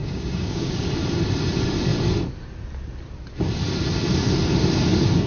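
Two long blows of air through a fire-blowing pipe into a campfire, each a steady rushing hiss of about two seconds, with a pause of about a second between them.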